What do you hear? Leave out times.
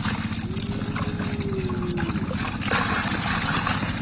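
Pond water splashing and trickling as fish are picked by hand out of a drawn-in net in shallow water and dropped into plastic bowls, with a steady low hum underneath.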